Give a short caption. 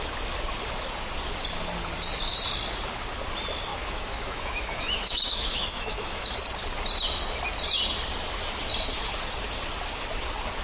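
Outdoor ambience of many small birds chirping and calling in short, scattered bursts over a steady hiss of background noise.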